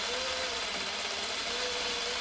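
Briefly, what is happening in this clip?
Juki sewing machine stitching patchwork pieces of a quilt block together.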